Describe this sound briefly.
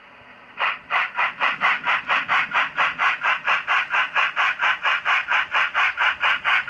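Sound decoder of a Liliput BR 05 H0 model steam locomotive playing steam-engine chuffing through its small speaker.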